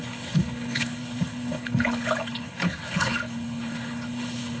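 Steady hum of a boat motor running while trolling, with a few sharp knocks and taps from a fish being handled on a measuring board in an aluminium boat. The loudest knock comes about three seconds in.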